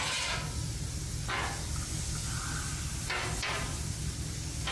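Metal spatulas scraping and turning shrimp on a hot steel flat-top griddle: about five sharp scrapes and clinks spread through the few seconds, over faint sizzling and a low steady hum.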